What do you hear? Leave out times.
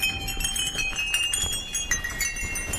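Many small metal temple bells hung along a path railing ringing one after another, their clear tones of different pitches overlapping and fading, with a few sharper clangs among them.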